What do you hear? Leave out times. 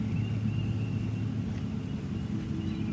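Outdoor ambience: a steady low rumble with faint, wavering bird calls and a few light clicks.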